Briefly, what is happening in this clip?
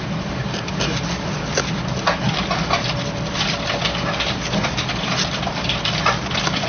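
A barbed felting needle stabbing into a wool ball and the foam pad beneath it, making faint, irregular small clicks and scratches over a low steady hum.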